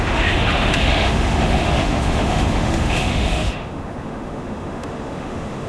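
Outdoor noise at a wildfire: a steady low rumble with faint, indistinct voices. About three and a half seconds in it cuts abruptly to a quieter, even hiss.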